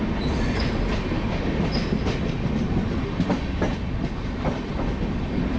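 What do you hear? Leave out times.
Train running on the track.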